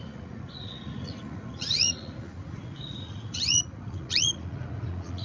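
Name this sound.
canary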